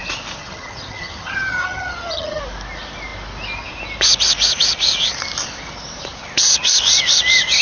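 Birds calling: thin whistled notes gliding up and down, then two bursts of rapid chattering, about ten notes a second. The first burst comes about halfway in, the second near the end.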